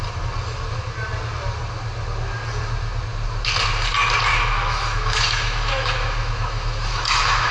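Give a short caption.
Ice hockey game in progress.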